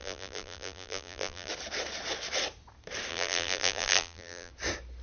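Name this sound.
nail file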